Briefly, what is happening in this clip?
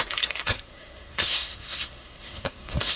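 Cloth sheet rustling and swishing as it is unfolded and shaken out.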